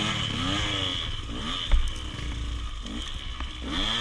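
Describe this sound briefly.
Dirt bike engine revving up and down in repeated bursts while riding a rough bush trail, with the pitch climbing and falling each time the throttle is opened and closed.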